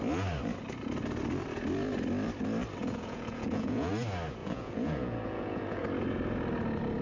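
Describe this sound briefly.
Yamaha YZ250 two-stroke dirt bike engine heard from on board while riding a trail, revving up and dropping back over and over through the throttle changes.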